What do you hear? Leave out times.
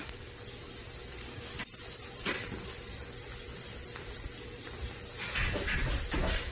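Water-activated flameless ration heater pad reacting inside its sealed plastic bag: a faint hiss with a few scattered clicks and crackles as it heats up and the bag begins to fill with gas.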